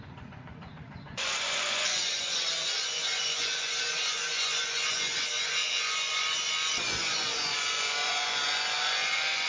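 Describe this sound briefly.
Angle grinder grinding the steel of a forged machete blade.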